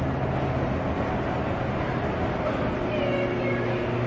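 Steady indoor background ambience: a constant low hum under an even wash of noise, with a faint wavering high call about three seconds in.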